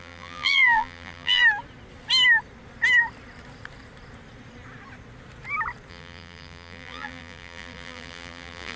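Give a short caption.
Kitten mewing.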